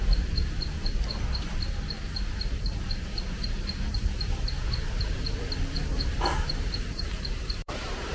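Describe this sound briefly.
An insect chirping steadily.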